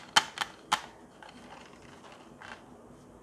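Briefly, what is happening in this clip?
Sharp plastic clicks and taps from a T5 LED batten light's hard plastic housing and end caps as it is handled and turned over. They come in quick clusters of several clicks.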